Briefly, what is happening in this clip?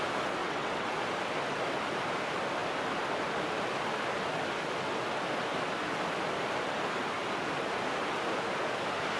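Mountain stream rushing over rocks and small rapids.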